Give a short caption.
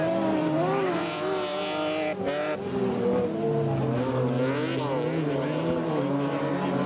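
Several autocross race car engines revving hard on a dirt track, their notes climbing and dropping over and over as the cars accelerate, shift and brake for corners, with overlapping engine sounds from the field.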